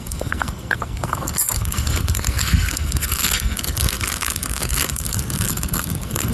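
Dry fallen leaves catching fire in a small steel fire stand, crackling and popping in rapid, irregular snaps that grow denser as the flames spread. One sharp, loud snap about one and a half seconds in.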